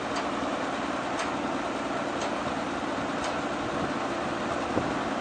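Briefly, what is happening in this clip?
Dodge WC62 6x6 truck's 230 cubic-inch flathead straight-six running steadily at low revs, freshly started and not yet up to temperature.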